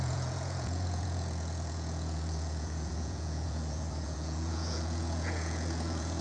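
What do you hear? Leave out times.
Farm tractor engine running steadily at a low idle.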